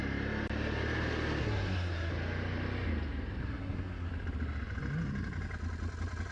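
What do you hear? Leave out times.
Can-Am Renegade XMR 1000 ATV's V-twin engine revving up and easing off again and again, at high revs throughout, as it churns through flooded mud.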